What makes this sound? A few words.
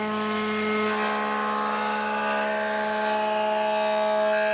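thickness planer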